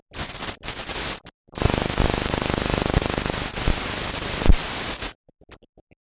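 Noise on an old film soundtrack, with no sync sound. First come faint scattered crackles. About one and a half seconds in, a steady hiss starts, with a few clicks in it and one loud pop about four and a half seconds in, and the hiss cuts off suddenly about half a second after the pop.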